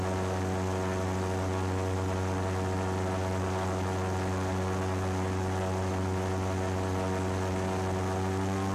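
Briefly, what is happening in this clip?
Airboat's engine and large air propeller running at speed: a loud, steady drone.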